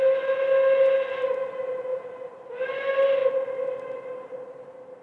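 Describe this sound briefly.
Steam locomotive whistle blowing.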